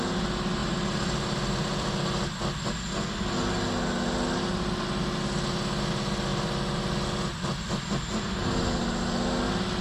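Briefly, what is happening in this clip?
Heavy truck's diesel engine running steadily.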